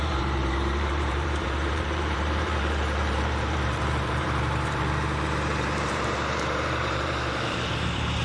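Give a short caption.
Diesel engines of a self-propelled forage harvester and a Case 2294 tractor running together under load while chopping maize into a silage trailer: a loud, steady low drone that shifts in pitch a few times.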